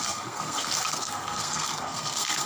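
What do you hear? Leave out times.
A hand squeezing and kneading a wet mixture of grated bottle gourd and gram flour (besan) in a plastic bowl.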